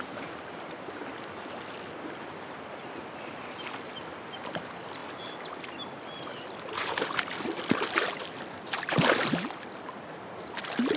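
Shallow river current running over rocks and weed beds, a steady rushing of water. From about six and a half seconds in, a few louder splashes break through, around the time a hooked smallmouth bass is brought to the surface.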